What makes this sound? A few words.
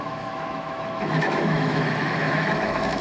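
drill press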